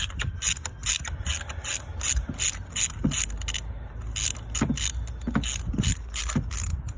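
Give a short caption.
Ratchet wrench with a spark plug socket turning a spark plug out of the engine.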